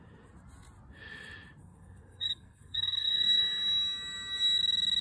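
Handheld metal-detecting pinpointer giving a short beep about two and a half seconds in, then sounding a steady high-pitched tone from about three seconds: it is held over a buried metal target.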